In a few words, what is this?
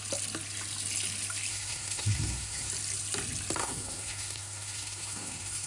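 water tap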